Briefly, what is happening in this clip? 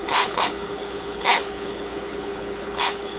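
Baby Indian ringneck parakeet giving short begging calls while being hand-fed, about seven of them at uneven intervals.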